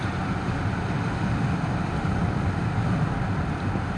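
Steady road and engine noise of a moving car, heard from inside the cabin, with a low rumble.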